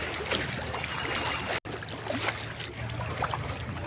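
Water sloshing and swishing around the legs of people wading knee-deep through floodwater, with small splashes throughout. The sound breaks off for an instant about two seconds in.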